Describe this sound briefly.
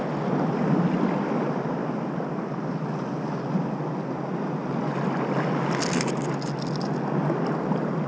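Small sea waves washing over the shallows, with wind buffeting the microphone, rising and easing in slow swells.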